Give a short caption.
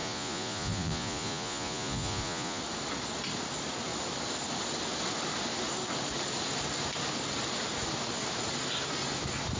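Insects in the garden trilling in a steady, high-pitched, unbroken drone.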